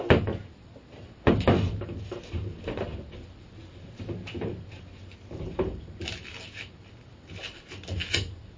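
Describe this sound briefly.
Sheet aluminum skin being worked by hand around the curved tail section of a teardrop trailer: irregular knocks and clatter.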